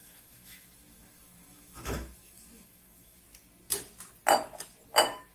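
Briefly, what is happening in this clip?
Chef's knife cutting raw chicken breast on a wooden cutting board, the blade knocking on the board.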